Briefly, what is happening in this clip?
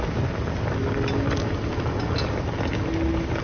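Chicken wings simmering in liquid in a ceramic pot over a gas flame, a steady bubbling hiss. A few light clicks come from chopsticks turning the wings against the pot.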